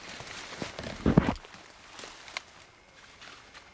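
Dry dead leaves and brush rustling and crackling as a person shifts and handles the debris of a brush pile, with a louder crunching scrape a little over a second in and a few small snaps after.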